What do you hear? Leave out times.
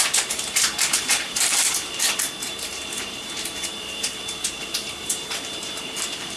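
Irregular light clicks and crackling rustles.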